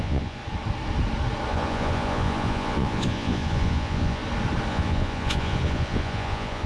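Steady machine hum and low rumble, with two short sharp clicks, the second as side cutters snip the step light's wire near the end.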